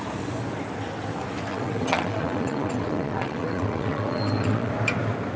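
Steady low rumble of background noise, with a few light metal clicks and taps as a sewing machine's rock shaft and fittings are handled and adjusted.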